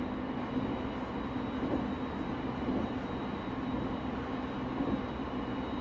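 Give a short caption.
Running noise inside a JR 209-0 series electric train, motor car MoHa 209-135, an unrenewed car still with its original equipment.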